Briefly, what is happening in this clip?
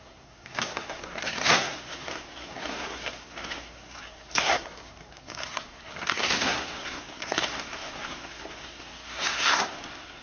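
Dry palm leaves rustling and crackling as they are handled, with a dozen or so sharp, short swishes at irregular intervals over a steady rustle.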